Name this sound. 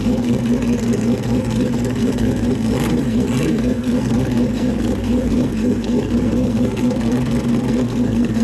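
motorcycle engine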